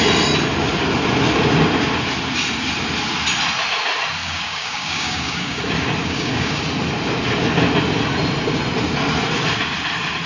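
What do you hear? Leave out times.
Freight stack train's cars rolling past steadily, steel wheels on rail with clickety-clack over the joints.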